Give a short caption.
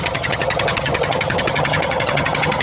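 Small stationary engine running steadily with a rapid even beat, driving a sugarcane crusher's rollers through a flat belt.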